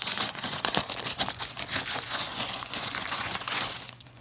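Plastic shrink wrap being torn and peeled off a DVD case, a dense crinkling made of many small crackles that dies down about four seconds in.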